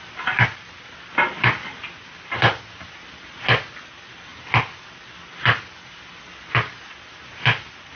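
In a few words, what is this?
knock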